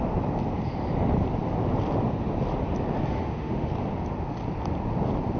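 Wind buffeting the microphone: a steady low rumble with no engine tone in it.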